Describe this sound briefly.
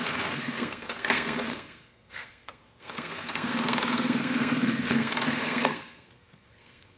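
Power drill with a 1-1/8 inch paddle bit boring burner holes through a gas forge's new liner.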